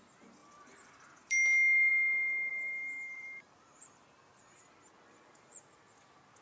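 A single ding from a phone's notification tone, about a second in; it rings on, fading, for about two seconds and then cuts off.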